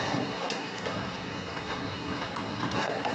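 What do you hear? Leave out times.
Utility knife blade scraping and shaving the plastic burrs from the rim of a freshly drilled hole in a plastic barrel: irregular short scrapes and small clicks and knocks against the drum wall.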